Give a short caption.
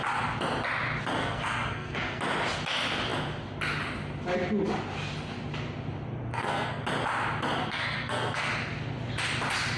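Table tennis rallies: the ball clicking off paddles and the table in quick runs of strokes, with short pauses between points, over a steady low hum.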